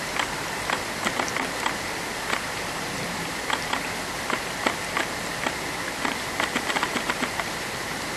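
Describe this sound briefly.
A cat grooming itself, licking its paw and fur.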